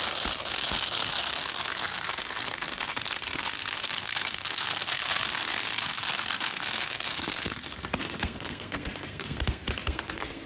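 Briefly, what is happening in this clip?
Fireworks going off at close range.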